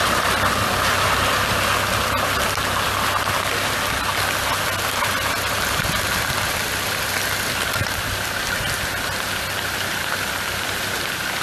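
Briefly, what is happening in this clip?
Range Rover Classic 4x4 driving slowly along a wet, muddy track: a steady low engine hum with tyres swishing through mud and water.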